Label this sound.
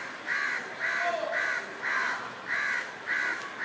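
crow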